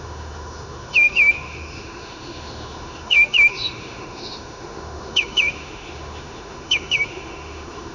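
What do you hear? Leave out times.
A bird calling.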